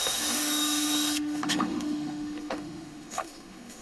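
Cordless drill running for about a second and a half, followed by a few sharp clicks of tools being handled.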